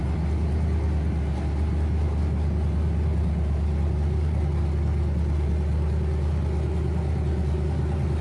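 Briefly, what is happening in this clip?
355 small-block Chevy V8 with a solid roller cam, through a 3-inch X-pipe and Flowmaster 40 series mufflers, running at a steady idle.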